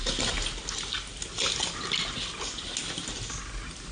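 Wet squelches and small crackles of thick gunge around sneakers submerged in it: an irregular scatter of short, sharp clicks.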